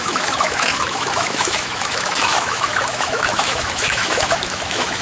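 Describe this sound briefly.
Shallow creek water trickling and splashing over rocks.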